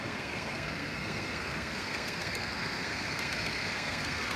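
Model 'plan U' diesel multiple unit running along the track, a steady running noise that grows slightly louder as the train comes closer.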